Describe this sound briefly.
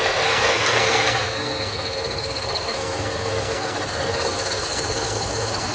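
Pillar drill press running, its twist bit cutting through a forged metal part held in a drill vise: a steady machine noise.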